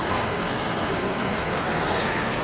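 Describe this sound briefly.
Steady, high-pitched drone of insects, unbroken throughout.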